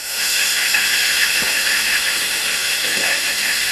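Aerosol contact cleaner sprayed through its nozzle into an AR-15's barrel extension and chamber: one long, steady hiss, blowing the powder fouling out and down the bore.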